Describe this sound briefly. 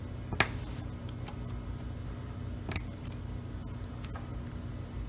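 A few light clicks and taps of small parts as the top bracket of an opened iPhone 8 is lifted off and the phone's pieces are handled. About four sharp clicks.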